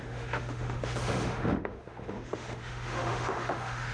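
A large sheet of poster paper rustling and crackling as it is lifted and laid flat onto foam board, with a louder swish of paper between one and two seconds in.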